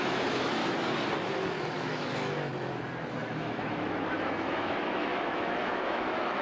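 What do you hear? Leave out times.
A full field of Strictly Stock race cars running hard together around a short oval, their engines blending into one loud, continuous drone.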